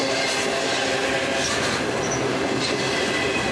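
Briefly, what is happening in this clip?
BNSF freight train of enclosed autorack cars passing at close range, its wheels giving a loud, steady rumble and clatter on the rails, with thin high squealing tones from the wheels coming and going.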